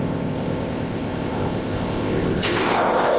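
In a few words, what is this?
skateboard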